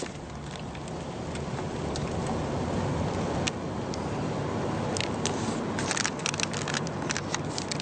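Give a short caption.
Steady road and engine rumble heard inside a moving car at highway speed, with scattered sharp crackling clicks throughout.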